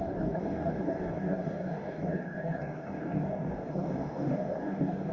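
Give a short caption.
Underwater ambience: a steady muffled rush of water with a dense fine crackle, and a faint steady high tone running under it.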